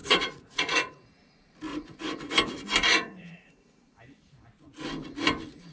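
Knife sawing through raw red potatoes and scraping against the board beneath, in short runs of strokes with pauses between.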